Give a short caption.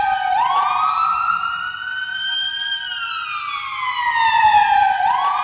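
Emergency vehicle sirens wailing.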